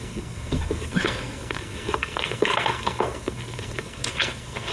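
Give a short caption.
Oracle cards being handled and shuffled.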